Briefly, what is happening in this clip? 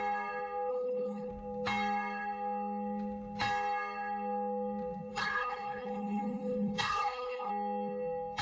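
Church tower bells heard from inside the bell chamber of a ring of six with the tenor in A♭.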